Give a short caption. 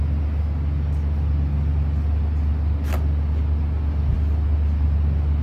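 Steady low hum.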